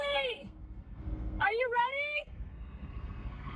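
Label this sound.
car horn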